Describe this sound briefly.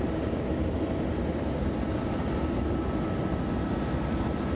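Helicopter in flight heard from inside the passenger cabin: a loud, steady drone of engine and rotors with a constant high whine over it.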